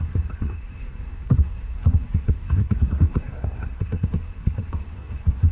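Typing on a computer keyboard: irregular quick keystrokes with dull thuds, a few heavier strokes about one and a half seconds in and again near the end, as an equation is typed out. A faint steady high tone runs underneath.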